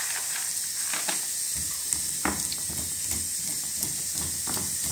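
Fried peanuts dropped into a stone mortar, then a stone pestle crushing and grinding them: knocks at about two or three strokes a second starting about two seconds in, one of them sharper. This is the peanuts being crushed for peanut sauce.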